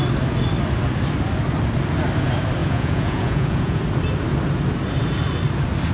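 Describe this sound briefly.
Steady low rumble of street traffic, with people talking faintly in the background.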